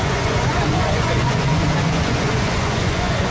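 Heavy rain pouring and floodwater running through a street, a steady rushing hiss, with people's voices talking under it. A low hum swells briefly near the middle.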